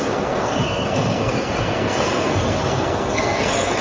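Steady din of a busy indoor badminton hall, with short high squeaks of court shoes on the floor scattered through it.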